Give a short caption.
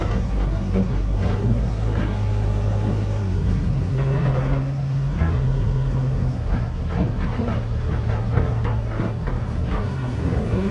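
A large engine running steadily, its pitch stepping up and down a few times, with clattering knocks and hissing over it.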